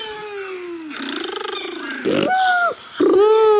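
A baby fussing: a run of drawn-out, whiny vocal sounds, one falling, one arching, one rising, with the loudest and longest in the last second.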